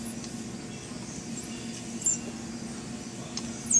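Shop background: a steady low hum with a few short, high squeaks scattered through it, the loudest a brief falling squeak near the end.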